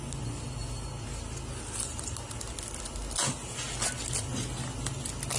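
Corn husks being torn and peeled off an ear of corn by hand: a few crisp tearing rustles, the sharpest about halfway through and a quick pair near the end, over a low steady hum.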